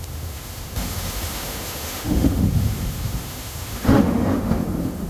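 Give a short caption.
Thunderstorm: steady heavy rain with thunder rumbling again and again.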